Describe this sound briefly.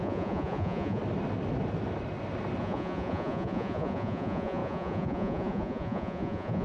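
Wind buffeting a vehicle-mounted camera's microphone over the road noise of tyres rolling on a gravel road.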